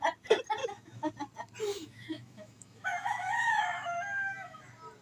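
A rooster crows once, a single long call of about two seconds starting a little past the middle.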